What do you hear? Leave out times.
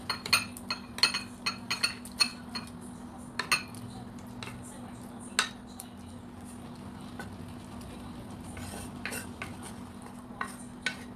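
Serving utensil clinking and scraping against a cooking pan while food is scooped out into a ceramic bowl.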